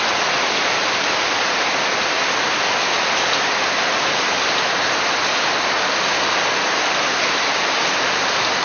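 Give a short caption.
Steady, even rushing hiss with no clicks, knocks or rhythm.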